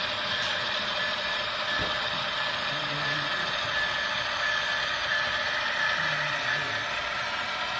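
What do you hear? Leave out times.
HO-scale model diesel locomotives running along the track: a steady mechanical whir of their motors and gears, with the wheels rolling on the rails.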